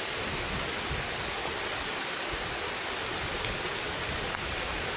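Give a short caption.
Steady rushing noise, like running water or wind, with a few faint clicks.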